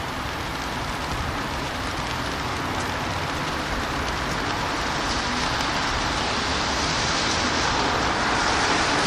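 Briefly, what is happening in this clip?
Steady rain falling on a city street, with a car driving past on the wet road.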